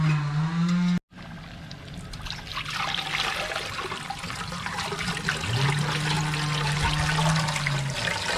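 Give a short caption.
Water poured from a tall metal jug into a samovar.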